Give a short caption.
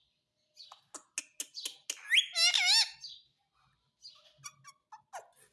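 Indian ringneck parakeet calling: a run of short clicks.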